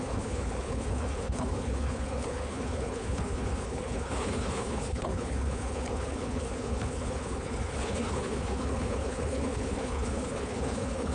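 Honey bees buzzing steadily in a dense mass over an open hive box as bees are brushed off the comb frames. A sharp knock comes about one and a half seconds in and another about five seconds in.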